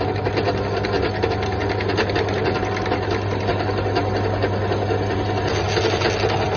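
Bench drill press running steadily, its bit drilling into a thin 2 mm scrap metal plate, with a fine even chatter over the motor hum.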